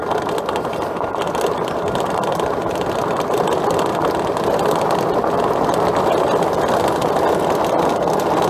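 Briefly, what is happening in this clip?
Electric bike rolling downhill on a dirt trail: a steady rumble of tyres over dirt with rattling from the bike, growing gradually louder as it picks up speed.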